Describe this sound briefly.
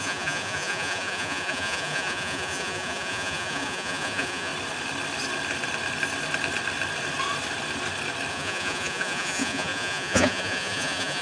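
Vargo Triad titanium alcohol stove burning steadily under a pot of water heating toward the boil, a constant hiss of flame and heating water.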